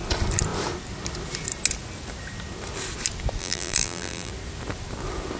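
About five sharp, brief clicks at irregular intervals over a faint background.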